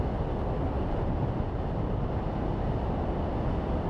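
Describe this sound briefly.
Steady wind rush and road noise on a handlebar-mounted GoPro's microphone as a road bike rides along a tarmac lane at speed.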